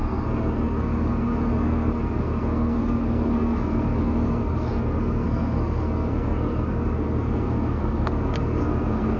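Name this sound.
engine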